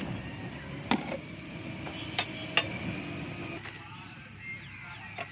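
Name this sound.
ambient noise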